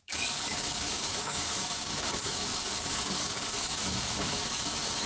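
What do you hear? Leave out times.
Greenworks cordless drill running in bursts, turning a bench vise's lead screw through a homemade socket adapter to wind the jaws open and shut. A few short bursts come first.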